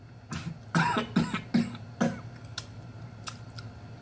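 A man coughing in short, sharp coughs, about five in quick succession and then a few fainter ones, after cayenne pepper sucked in with a bite caught in his throat.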